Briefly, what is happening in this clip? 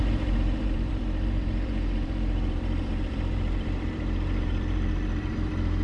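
John Deere 1025R compact tractor's three-cylinder diesel engine running steadily as the tractor drives slowly with the mower deck lifted on its front loader.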